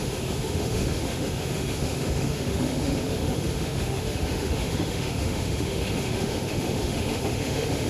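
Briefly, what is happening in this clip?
Class 25 diesel locomotive D7612's Sulzer six-cylinder engine working steadily under power, heard from the train it is hauling, with the running noise of the train underneath.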